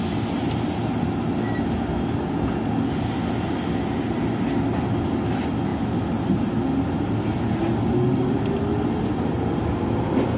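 Izu-Hakone Railway 3000 series electric train running, heard from inside the front car: steady rumbling running noise, with a whine rising in pitch over the last few seconds as the train gathers speed.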